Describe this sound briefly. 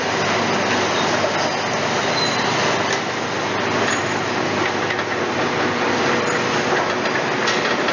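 Long-front demolition excavator (KMC 400, built on a Hitachi ZX350LCD-6) running steadily under load while its demolition attachment works the steel roof framework, with metal grinding and creaking and scattered sharp clicks.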